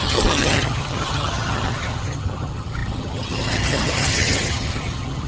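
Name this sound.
sea waves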